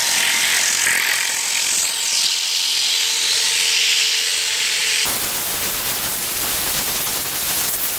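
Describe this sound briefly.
Steady, loud hissing noise that cuts in and out abruptly in three stretches, the first one brighter and higher than the two that follow.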